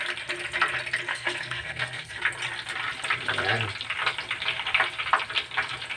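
Breaded chicken cordon bleu deep-frying in a small saucepan of hot oil, the oil bubbling with a dense crackle of sizzling pops.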